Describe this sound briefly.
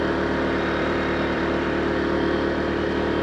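Honda PCX160 scooter's single-cylinder engine running while riding, its pitch stepping up and down a few times as the throttle changes, over a steady rush of wind and road noise.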